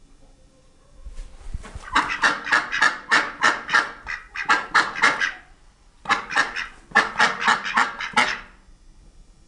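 White domestic ducks quacking in two quick runs of repeated calls, about four a second, the first run starting about two seconds in and the second following a brief pause.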